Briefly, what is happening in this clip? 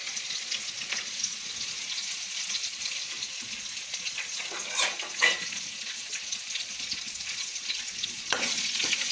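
Crushed garlic frying in hot oil in a steel kadai.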